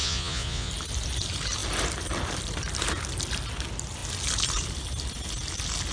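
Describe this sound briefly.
Water from a hose's metal watering wand pouring steadily into a muddy planting hole in plastic mulch, filling it around a transplanted pepper seedling.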